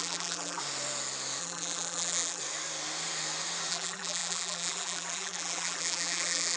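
John Deere pulling tractor's diesel engine running flat out under load as it drags a pulling sled, with a loud high hiss over the engine note. The engine note sags slightly near the end as the pull finishes.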